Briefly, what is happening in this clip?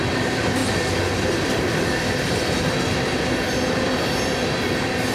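Freight train of coal cars rolling past with a steady loud rumble of wheels on rail. High-pitched wheel squeal comes and goes, strongest through the later part.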